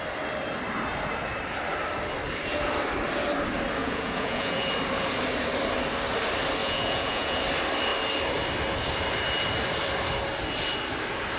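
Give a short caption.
Frontier Airlines Airbus A320-family twin-engine jet airliner landing. Its turbofan engines run steadily with a continuous whine in two pitches, a middle tone and a high one, over a broad rush of jet noise.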